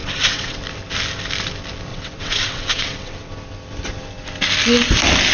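Plastic bubble wrap crinkling in short rustles as bubble-wrapped sauce bottles are handled, with louder handling noise and a sharp knock near the end.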